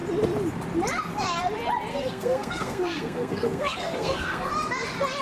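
Zoo visitors' voices: children and adults chattering and calling out, several at once.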